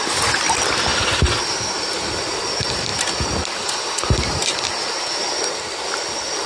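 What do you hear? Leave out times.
Hand dip net swept through shallow river water and lifted out: sloshing, splashing and dripping.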